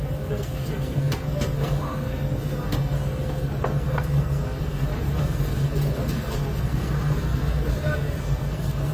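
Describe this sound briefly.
A steady low mechanical hum under indistinct background voices, with occasional sharp knocks.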